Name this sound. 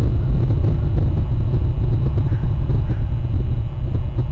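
rumble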